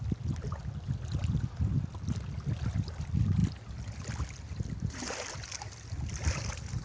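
River water lapping and washing, with wind buffeting the microphone in an uneven low rumble. From about four and a half seconds in, a brighter hiss of water rises for a second or two.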